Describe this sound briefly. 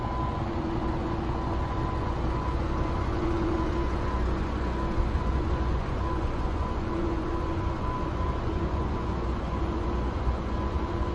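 DAF CF460's Paccar 460 bhp Euro 6 six-cylinder diesel engine idling steadily, a low rumble with a constant whine over it.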